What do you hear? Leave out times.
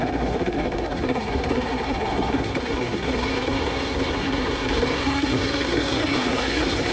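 Hangkai 48V 1200 W electric outboard motor, run on a 52-volt battery, spinning up to full throttle. Its whine climbs in small steps and grows steadily louder as the prop reaches over 8,500 RPM.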